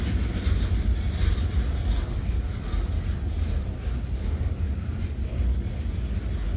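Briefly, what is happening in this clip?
Freight cars of a Norfolk Southern manifest train rolling past: a steady rumble of steel wheels on the rails, with repeated clacks as the wheels cross rail joints.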